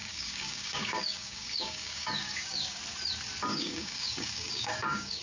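Seasoning of shallots, garlic, candlenut and chilli frying in oil in a pan, sizzling steadily, with a spatula stirring and knocking against the pan at irregular moments; the loudest knocks come a little over four and a half seconds in. A short high chirp repeats about twice a second behind it.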